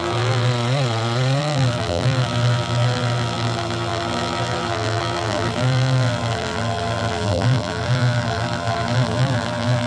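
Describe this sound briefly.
Stihl MS 260 two-stroke chainsaw running at high throttle while cutting through a log, its engine pitch dipping and recovering again and again as the chain bites into the wood.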